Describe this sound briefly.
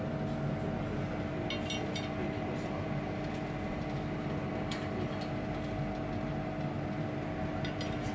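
Steady mechanical hum of a kitchen appliance.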